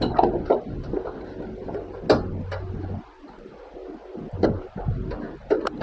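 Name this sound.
handling noise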